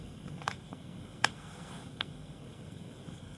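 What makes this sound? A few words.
rustle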